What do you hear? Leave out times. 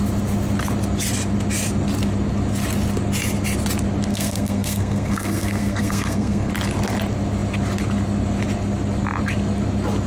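Hands handling headphone packaging: paper and plastic rustling and crinkling, light scrapes and scattered clicks.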